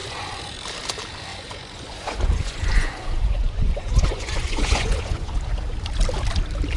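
Low rumble of wind and handling noise on a body-mounted camera's microphone, much louder from about two and a half seconds in. Scattered light clicks and small splashes come through as a hooked bass is reeled to the rocky bank and grabbed by hand.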